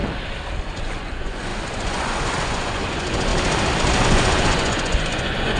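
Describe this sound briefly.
Wind buffeting the microphone of a helmet camera on an unpowered sidecar soapbox cart speeding downhill, mixed with the rolling noise of its wheels on tarmac.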